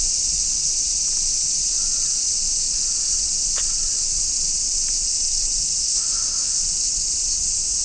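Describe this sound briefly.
Summer cicada chorus, a steady shrill drone filling the air, with short bird calls now and then.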